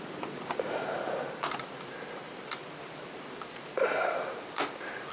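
Small screwdriver and screws being worked into the plastic case of a Dell Inspiron 1420 laptop at the top edge of its keyboard: a few sharp clicks roughly a second apart, the loudest about four and a half seconds in, with short bits of scraping between them.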